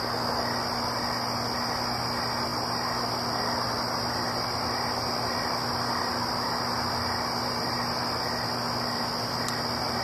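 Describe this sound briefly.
Night insect chorus: crickets trilling steadily in one high unbroken band, with a fainter, evenly repeating chirp beneath it, over a soft hiss and a faint low hum.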